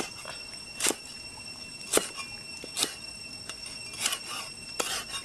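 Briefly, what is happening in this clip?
Cleaver chopping lemongrass stalks on a round wooden chopping block.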